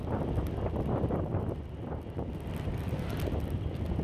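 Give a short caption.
Wind buffeting the microphone of a rider on the move, in uneven gusts over a steady low rumble.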